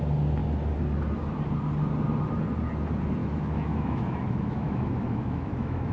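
Steady low hum of an idling vehicle engine, with a haze of street traffic noise.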